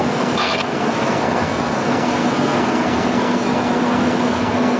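Steady drone of a fire apparatus engine running at the scene, with a constant low hum.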